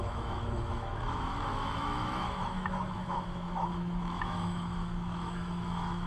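Honda CRF110F pit bike's small single-cylinder four-stroke engine running as it is ridden, rising a little in pitch about one and a half to two and a half seconds in and then holding steady, with low wind rumble on the helmet microphone.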